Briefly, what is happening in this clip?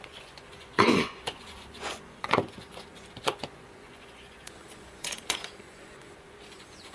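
Multimeter test probes and their leads handled and placed on a circuit board: a run of irregular knocks and clicks.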